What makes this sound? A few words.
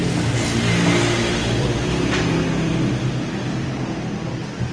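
vehicle engine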